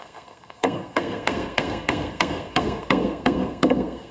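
Hammer nailing a wooden window trim board: about ten quick, even blows, roughly three a second, starting about a second in.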